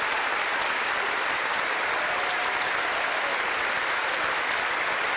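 Large audience applauding, with dense clapping at a steady, loud level throughout.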